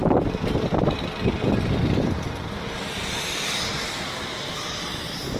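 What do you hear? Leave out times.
Flying-swing ride in motion, heard from the seat.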